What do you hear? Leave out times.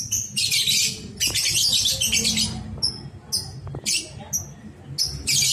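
Lovebirds chattering.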